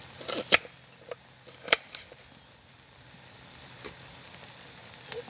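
A knife chopping an onion: two sharp chops about a half and one and a half seconds in, then a few lighter taps.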